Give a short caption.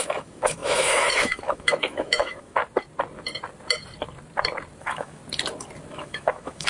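Close-miked eating of spicy fire noodles: several long hissing slurps of noodles, with wet chewing and lip smacks between them.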